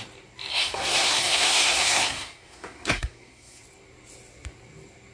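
Lego Technic model 4x4 driving in fourth gear: its two Powered Up XL motors and plastic gear train run with a noisy, high-pitched whir, dipping briefly just under half a second in and stopping about two seconds in. A few light clicks follow.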